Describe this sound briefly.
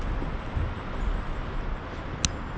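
Wind rumbling unevenly on the microphone outdoors.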